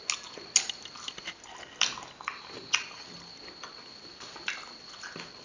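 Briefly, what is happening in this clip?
Close-up chewing of pork and rice eaten by hand: wet mouth clicks, smacks and crackles at an irregular pace. A thin, steady high-pitched whine runs underneath, dropping out briefly and returning several times.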